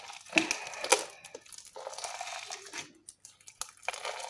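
A large batch of blue glue slime being kneaded and stretched by hand, making irregular sticky crackling and tearing sounds as it pulls apart. The glue is not yet fully worked in, so the slime is still sticky and hard to mix. The sharpest crackles come about half a second and a second in.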